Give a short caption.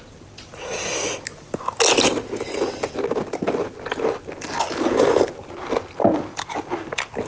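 Crunching and chewing of crisp panipuri puffs, eaten one after another by two people, close to the microphone.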